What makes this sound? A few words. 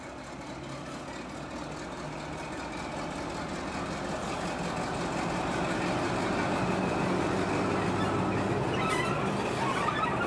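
diesel locomotive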